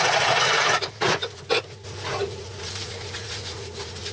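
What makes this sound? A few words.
metal parts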